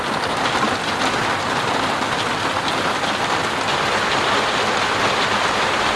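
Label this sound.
rain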